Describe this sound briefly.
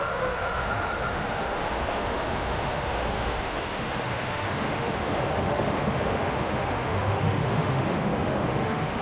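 Sendai Subway Tozai Line linear-motor train running, a steady loud noise of wheels and air.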